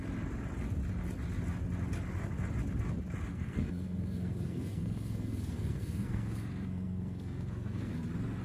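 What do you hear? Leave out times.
Small petrol engine of a garden machine running steadily.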